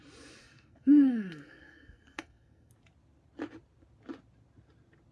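A person eating: a soft airy intake of breath, then a loud voiced sigh that falls in pitch, followed by a few soft mouth clicks of chewing.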